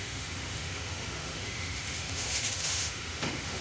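Steady low rumble of a busy restaurant kitchen, with a brief hiss about two and a half seconds in.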